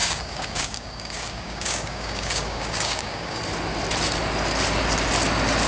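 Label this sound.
footsteps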